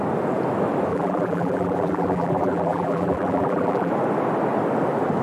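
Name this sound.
rushing noise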